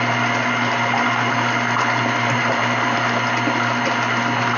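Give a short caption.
Small electric water pump under automatic pressure control, running on a water test.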